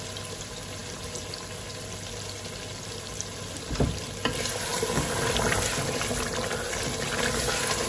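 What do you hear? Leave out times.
Mutton and spice masala frying in oil in a cooking pot, a low steady sizzle.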